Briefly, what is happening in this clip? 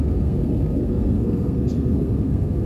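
Airbus A320 cabin noise during the climb, heard from a window seat over the wing: a steady, deep rumble of the jet engines and the airflow over the fuselage, with a faint steady whine above it.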